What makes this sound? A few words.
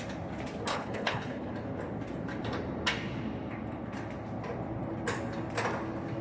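hand tools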